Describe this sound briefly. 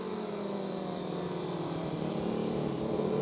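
Sport motorcycle engine running hard, heard from on the bike.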